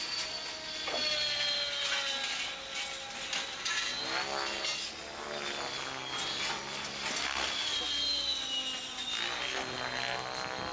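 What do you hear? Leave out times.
Electric Rave ENV RC helicopter flying overhead. Its motor and drivetrain whine rises and falls in pitch as it manoeuvres, over a steady rush of the rotor.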